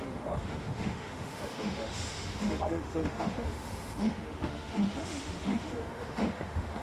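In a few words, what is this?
steam locomotive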